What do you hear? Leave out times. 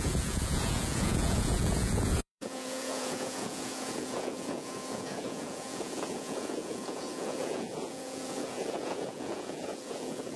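Wind buffeting the microphone over rushing sea water and spray along the side of a pole-and-line fishing boat.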